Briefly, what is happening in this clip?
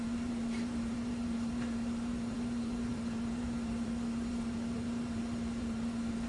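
A steady electrical hum on one low tone, with background hiss and a few faint clicks.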